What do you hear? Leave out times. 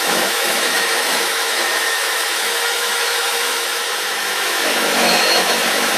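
Steel shotgun part, a trigger guard, being worked with a hand file.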